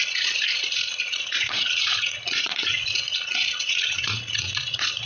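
Beef steak cooking in its juices in a clay cazuela, a steady sizzle with frequent crackling pops.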